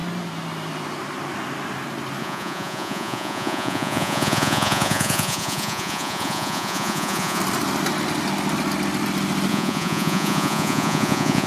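Several cruiser motorcycles riding slowly past, their engines rumbling at low revs with a steady pulse, rising in pitch near the end as one is revved.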